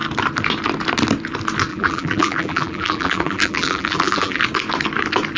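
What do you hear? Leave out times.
A Pembroke Welsh corgi crunching and chewing salmon backbone, a dense run of irregular crackling crunches.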